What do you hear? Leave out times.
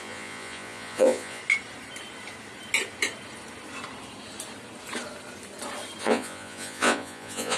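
Metal spatula scraping and clinking against a kadai as thick rava kichadi is stirred and turned. Irregular clinks and scrapes.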